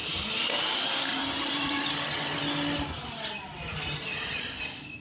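Usha sewing machine turned over by hand at its handwheel, the mechanism and drive belt running, with a single sharp click about half a second in.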